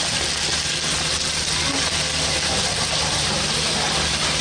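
Pomfret fish frying in hot oil in a wok, with a steady sizzle.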